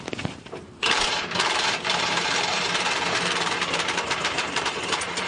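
Cordless impact wrench hammering steadily on a rear suspension bolt through a long extension, starting about half a second in and running for about five seconds without a pause; the bolt is tight and does not come free.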